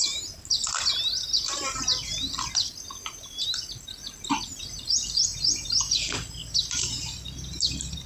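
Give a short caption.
Small birds chirping and calling: many short, high, overlapping chirps and quick up-and-down whistles.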